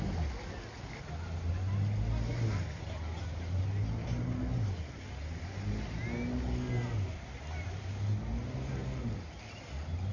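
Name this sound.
outboard motor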